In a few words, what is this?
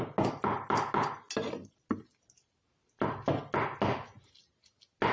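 knife chopping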